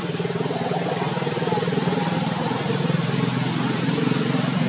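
A motor engine running steadily, growing louder over the first couple of seconds.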